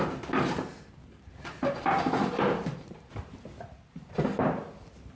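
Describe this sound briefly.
Six short knocks and scrapes, coming in three pairs, of a chair being handled, pulled out and sat on at a kitchen table.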